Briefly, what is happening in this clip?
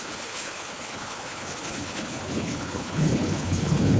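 Heavy rain falling steadily, with thunder rolling low several times.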